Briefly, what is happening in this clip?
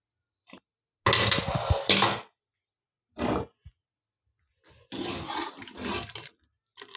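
Spoon stirring and scraping through cooked whole moong dal in an open aluminium pressure cooker, in several separate bursts with short gaps.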